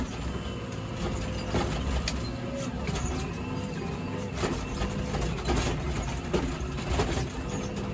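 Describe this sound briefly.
Komatsu WA100 wheel loader's 4.9-litre diesel engine running under load while ploughing snow, heard from the cab. Its pitch rises and falls as it works, with scattered knocks and clunks from the machine.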